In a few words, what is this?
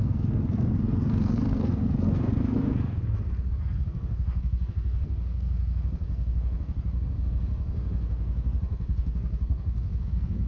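vehicle engine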